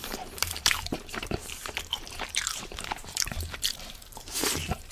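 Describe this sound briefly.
Open-mouth chewing and lip smacking on baked chicken, close to the microphone: a dense, irregular run of sharp mouth clicks and bites.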